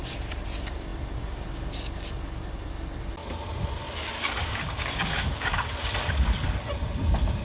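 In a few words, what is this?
water balloon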